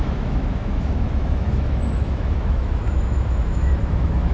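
Road traffic noise, a steady low rumble of cars running along a city street.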